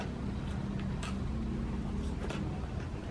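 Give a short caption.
A person eating, with about half a dozen sharp, irregularly spaced mouth clicks and bites over a steady low hum.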